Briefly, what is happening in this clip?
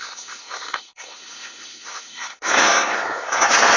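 Expanded clay pebbles (Hydroton) rattling and crunching as hands dig into them to plant seedlings, in two loud bursts of rustling with a quieter stretch between.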